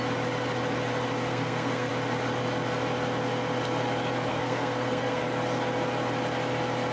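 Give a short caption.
GM TDH-5303 transit bus's two-stroke Detroit Diesel engine running at a steady engine speed, a constant drone with a steady whine and no change in pitch.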